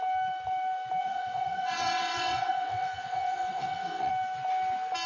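An approaching KRL electric commuter train sounds its horn twice: a blast about one and a half seconds in, and another starting near the end. A steady whistling tone with a faint tick about twice a second runs under it.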